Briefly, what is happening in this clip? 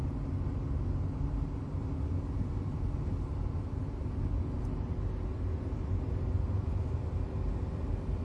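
Car driving at a steady speed, heard from inside the cabin: a steady low rumble of engine and road noise with a faint hum, and a couple of faint clicks.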